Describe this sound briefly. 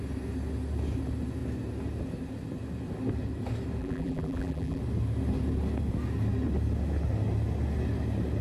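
Moving train heard from an open window of a Cravens coach: a steady run of wheel and rail noise.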